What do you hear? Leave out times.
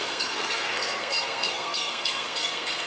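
Passenger train rolling out on the rails, its wheel noise fading as it pulls away.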